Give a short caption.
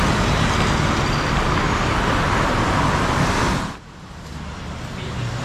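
City street traffic: cars and motorcycles driving past.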